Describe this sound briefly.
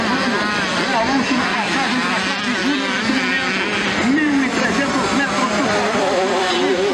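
Several small two-stroke motocross bikes racing on a dirt track, their engines revving up and down so that the pitch wavers constantly as they go through the corners.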